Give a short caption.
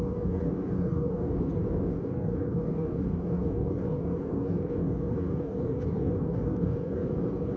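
Steady in-flight cabin noise of an Airbus A321 airliner: a constant low rumble and rush of air with a few steady humming tones from the engines and airflow, unchanging throughout.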